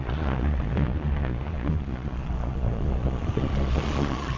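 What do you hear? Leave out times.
Wind blowing hard over the microphone of a moving motorcycle, with the motorcycle's engine running underneath.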